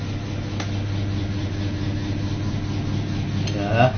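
Steady low hum of an electric fan running, with a brief vocal sound from a man near the end.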